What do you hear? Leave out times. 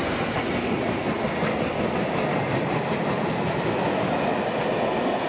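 Freightliner Class 66 diesel locomotive approaching and passing at the head of a container freight train.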